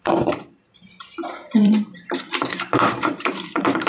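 Wooden spoon and spatula stirring thick batter in a ceramic bowl, tapping and scraping against the bowl. A single sharp knock comes just after the start, then a quiet second, then quick irregular taps several a second from about two seconds in.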